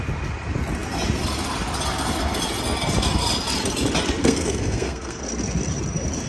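A road vehicle or tram passing: a steady traffic rumble, with a faint high whine in the second half.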